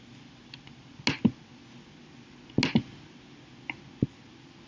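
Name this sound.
computer mouse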